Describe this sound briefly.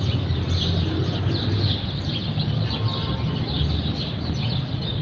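Many birds chirping in the trees, a dense steady chatter.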